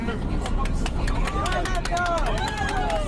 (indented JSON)
{
  "title": "Донецька область, Украина - Шум дороги, разговоры и пение в автобусе",
  "date": "2019-01-20 14:54:00",
  "description": "Ночная поездка, беседы пассажиров и любительское пение",
  "latitude": "47.99",
  "longitude": "36.96",
  "altitude": "108",
  "timezone": "GMT+1"
}